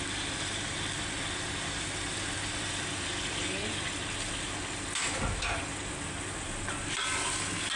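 Chicken in curry sauce sizzling steadily in an aluminium wok. A metal spatula clinks and scrapes against the wok once about halfway through, then several times near the end as the pieces are stirred.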